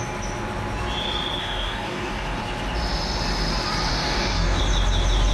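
Birds chirping in short repeated high notes and quick trills, over a low rumble that swells louder in the second half.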